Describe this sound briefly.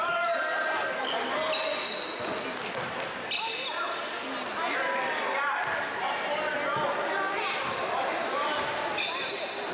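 Basketball game in play on a hardwood gym court: a basketball bouncing and sneakers squeaking in short, high chirps, over a steady murmur of voices and shouts from players and spectators, echoing in the large gym.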